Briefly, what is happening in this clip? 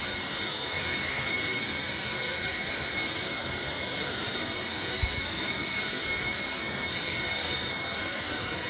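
Jet airliner's engines running with a steady high whine over a broad rushing noise.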